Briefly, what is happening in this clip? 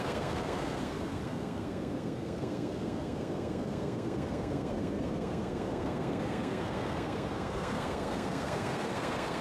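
Sea surf breaking on a beach: a continuous wash of waves.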